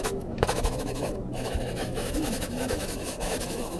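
Handwriting on a paper napkin: quick scratching strokes with short pauses between them.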